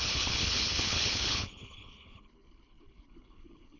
the inflow of hot water was shut down today. the faucet was making really strange hissing and gargling sounds. i moved the handle a little bit to get different sounds and dynamics